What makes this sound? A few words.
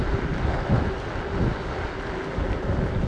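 wind noise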